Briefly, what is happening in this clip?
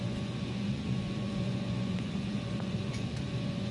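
Jet airliner cabin noise as the plane rolls out after landing and onto a taxiway.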